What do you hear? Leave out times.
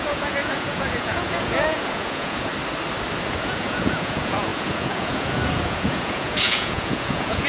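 Steady rush of a fast mountain river with wind, and faint distant voices.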